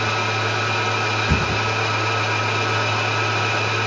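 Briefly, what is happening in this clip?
Graco Ultra Max II 490 PC Pro electric airless paint sprayer running while priming, its pump circulating with no pressure built.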